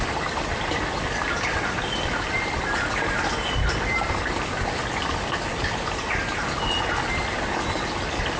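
A stream babbling and trickling steadily, with a few short high bird chirps over it. A brief low thump about three and a half seconds in.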